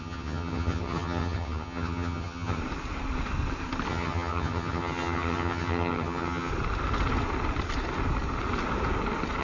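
Mountain bike rolling quickly down a dirt trail: wind rushing over the camera's microphone and tyres on dirt, with scattered clicks and rattles. It grows louder as speed builds.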